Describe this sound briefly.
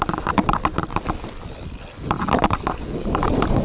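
Mountain bike rolling over a rough forest dirt trail: tyres crunching on dirt and the chain and frame rattling and knocking over bumps.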